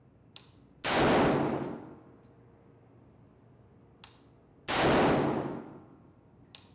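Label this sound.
rifle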